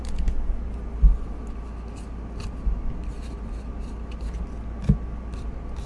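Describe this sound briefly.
Trading cards being handled and sorted by hand.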